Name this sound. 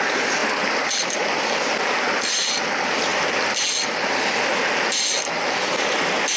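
fly reel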